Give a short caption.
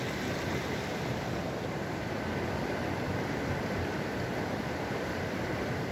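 Fast-flowing mountain stream of glacial snowmelt: a steady, even rush of water.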